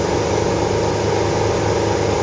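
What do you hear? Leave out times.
Steady hum of a Moscow monorail car standing at a station, heard from inside the car.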